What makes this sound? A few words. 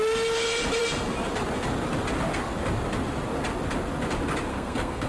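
steam train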